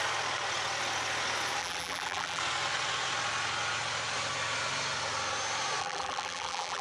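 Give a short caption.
Detroit Series 60 14-litre diesel of a Freightliner Columbia tractor truck running under way, its pitch rising and falling as it pulls around.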